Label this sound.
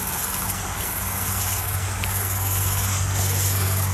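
insect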